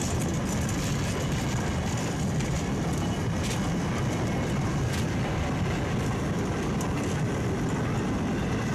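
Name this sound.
train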